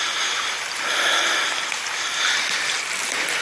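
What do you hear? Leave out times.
Footsteps through wet leaf litter and underbrush: rustling swishes that swell and fade, with several sharp snaps or clicks.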